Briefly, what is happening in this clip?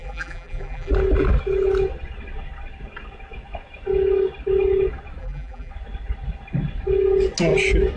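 Australian-style telephone ringback tone on an outgoing call.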